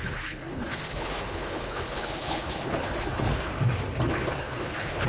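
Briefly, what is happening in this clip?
Water spraying from a handheld shower head into the wash tub of a portable twin-tub washing machine, filling it for a rinse cycle. The water runs steadily.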